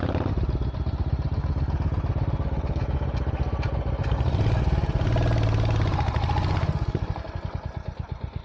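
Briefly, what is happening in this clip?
Royal Enfield 350's single-cylinder engine running as the motorcycle is ridden.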